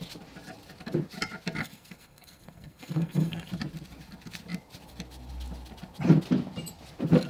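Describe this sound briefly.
Small clicks, scrapes and taps of gloved hands threading the brake line fitting into a newly mounted rear brake caliper, with a few louder knocks now and then.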